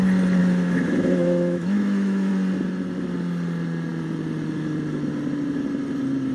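Kawasaki ZX-6R 636 inline-four engine heard from the saddle; its note steps up twice early on, as with downshifts, then winds slowly down as the bike slows, over steady wind noise.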